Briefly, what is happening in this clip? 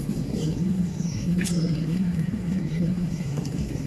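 Woodland ambience: a steady low rumble with a few short bird chirps, and light clicks and rustles of small objects and a cloth pouch being handled.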